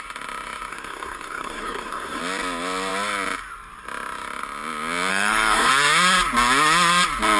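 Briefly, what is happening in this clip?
Dirt bike engine being ridden hard over rough ground.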